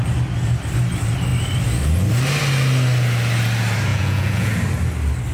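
Chevrolet Camaro SS V8 exhaust running at low revs, then rising in pitch about two seconds in and holding there for about three seconds before easing off as the car pulls away.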